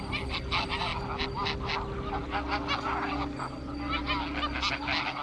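A flock of greylag geese calling, with many short honks overlapping throughout. The calls cut off just before the end.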